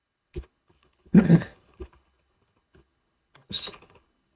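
Computer keyboard keystrokes: a handful of separate presses with pauses between them, the loudest about one and a half seconds in.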